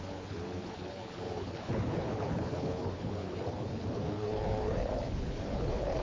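Recorded thunderstorm effect from a death metal album's intro track: rain with thunder rumbling, swelling louder about one and a half seconds in, under a wavering pitched layer.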